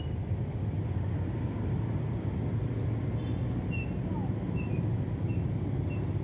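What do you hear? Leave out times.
Steady traffic noise from idling and creeping cars and motorcycles, with a low engine rumble underneath.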